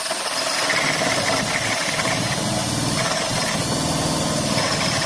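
Cordless drill driving a Pro-Fit single-tip tungsten-carbide hole saw through a chipboard plank, a steady motor whine mixed with the noise of the cutter chewing through the board.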